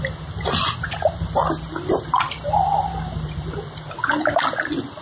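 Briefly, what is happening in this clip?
Lake water gently lapping and trickling against a pebble shore, in small irregular splashes.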